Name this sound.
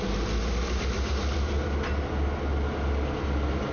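diesel locomotive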